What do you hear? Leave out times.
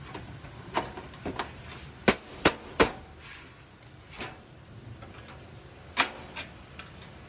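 Irregular clicks, knocks and clatter of a sheet-metal filing cabinet drawer being handled and fitted, with stretches of scraping.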